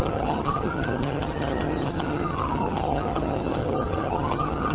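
An emergency-vehicle siren wailing, its pitch sliding slowly up, down and up again in a cycle of about four seconds, over a steady low rumble.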